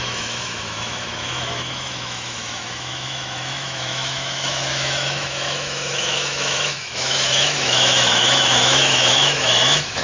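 A John Deere pulling tractor's diesel engine running hard at full throttle while it drags a weight-transfer sled. The engine note is steady, with a high whine over it. It gets louder from about eight seconds in, with brief dips around seven and ten seconds.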